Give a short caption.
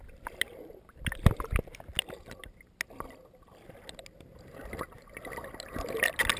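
Water churning and gurgling around a camera in its waterproof housing as it goes from the surface to under the water, heard muffled through the case, with irregular sharp knocks against the housing.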